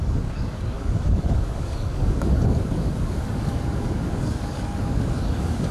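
Street traffic passing, with wind buffeting the microphone: a steady low rumble that swells now and then.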